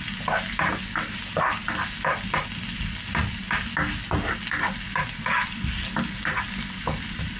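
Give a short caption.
Diced onion and garlic sizzling in a little oil in a nonstick wok, with a plastic spatula scraping and knocking against the pan in quick, irregular strokes as it is stirred over a steady hiss.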